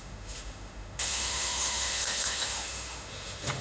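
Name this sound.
electric screwdriver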